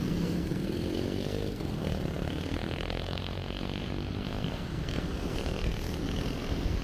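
Small motorcycles pulling away, their engines rising in pitch twice as they speed up, over steady street traffic, with a car driving past close by.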